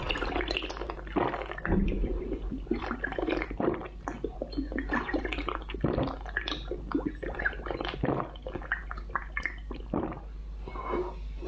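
Wet slurping and sucking as soft yellow jelly is drawn out of a bird-shaped glass cup by mouth, with irregular small smacks and clicks and a longer slurp near the end.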